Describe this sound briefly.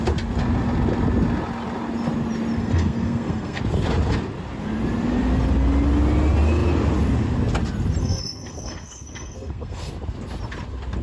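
Automated side-loader garbage truck at work.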